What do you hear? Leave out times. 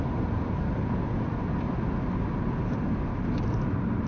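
Engine and road noise inside a 2006 Opel Astra coupé's cabin while driving.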